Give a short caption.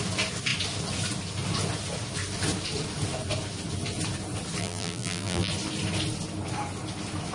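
Overhead shower running steadily, its spray splashing onto a person's body and into the tub below, with irregular splatters as water runs off him.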